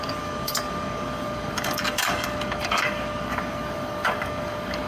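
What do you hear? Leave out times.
Scattered metallic clicks and clinks of hand tools and hydraulic fittings being handled and worked on, a few sharper knocks among them.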